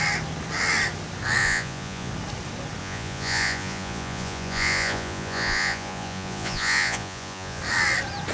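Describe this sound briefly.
Crows cawing: a series of short caws in runs of two or three.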